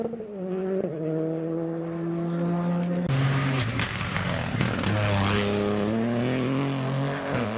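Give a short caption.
Rally car engine revving hard, its note climbing and dropping through several gear changes.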